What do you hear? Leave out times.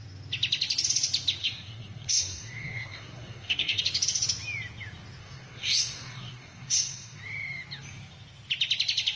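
A caged bulbul.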